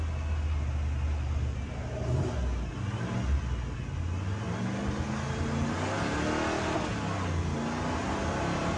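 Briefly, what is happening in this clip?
Big-block V8 of a 1994 Chevy 3500 HD tow truck running and being revved under way.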